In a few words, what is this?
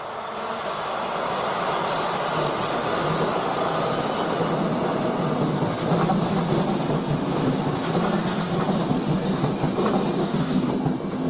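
train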